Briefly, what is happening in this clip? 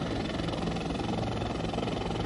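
Medevac helicopter running on the ground before takeoff: a steady turbine whine of several high tones over a low engine and rotor drone.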